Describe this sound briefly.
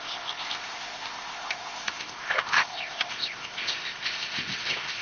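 A pack of coyotes yipping and howling, faint and irregular.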